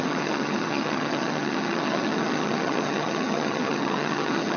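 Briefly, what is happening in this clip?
Steady mechanical noise.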